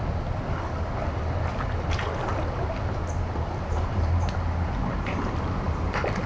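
Electrofishing rig humming steadily while its two probes are swept through a shallow stream pool, with scattered sharp clicks and water splashes, the loudest about six seconds in.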